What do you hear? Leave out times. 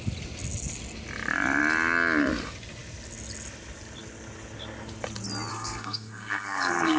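African buffalo cow bellowing in distress while lionesses hold on to her: two long, wavering bellows.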